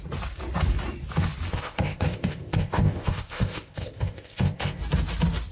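Plastic-gloved hands patting, pressing and smoothing raw ground beef into a meatloaf in a metal baking pan: faint, irregular soft pats and squishes, a few a second.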